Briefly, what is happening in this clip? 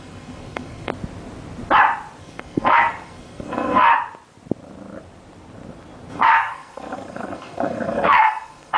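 English bulldog puppy barking at its own shadow.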